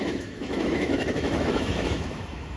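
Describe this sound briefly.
Train horn sounding a series of blasts, some long and some short.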